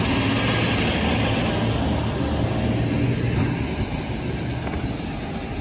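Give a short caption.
NSW TrainLink Endeavour diesel railcar under way.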